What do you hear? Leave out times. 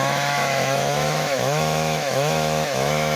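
Stihl MS 382 two-stroke chainsaw at full throttle ripping lengthwise through a log.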